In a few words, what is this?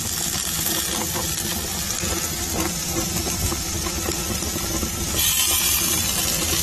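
sizzling burgers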